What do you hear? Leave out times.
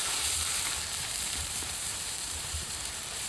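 Grated beetroot sizzling as it fries on a flat metal disc pan over a wood fire, stirred with a wooden spatula.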